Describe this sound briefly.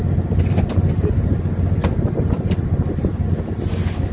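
Fishing boat's motor running with a steady low hum.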